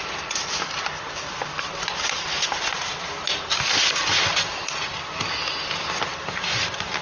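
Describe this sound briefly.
A square sheet of origami paper being folded and creased by hand on a table: crinkling rustles and crisp clicks as fingers press the folds flat.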